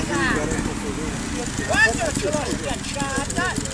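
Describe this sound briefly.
Trials motorcycle engine ticking over at idle as a steady low rumble, with indistinct voices talking over it.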